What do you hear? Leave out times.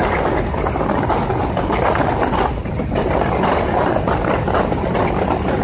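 Diesel-hauled passenger train running at speed, heard from an open coach doorway: a steady rumble and fast rattle of wheels on the track, mixed with rushing air.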